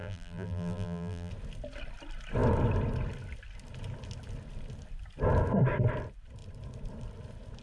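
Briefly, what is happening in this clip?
Muffled underwater bubbling and water movement picked up by a camera in a waterproof housing, coming in irregular swells and bursts as divers swim.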